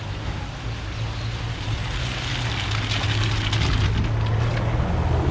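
MG F roadster driving slowly through a shallow ford: a low, steady engine hum with tyres sloshing and splashing through the water, growing louder as it comes close. The splashing is strongest about three to four seconds in.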